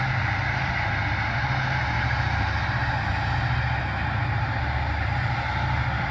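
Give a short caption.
Towboat's diesel engines droning steadily as a low rumble, with a steady hiss over it.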